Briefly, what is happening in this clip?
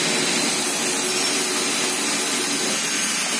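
E-rickshaw rim roll-forming machine running with a loud, steady whirring hiss, broken by a couple of sharp metallic knocks.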